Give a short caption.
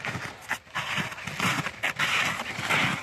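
Footsteps crunching on snow and ice in an uneven rhythm.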